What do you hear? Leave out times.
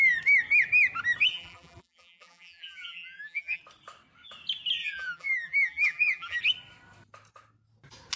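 White-rumped shama calling in short phrases of whistles and chirps, broken by brief pauses.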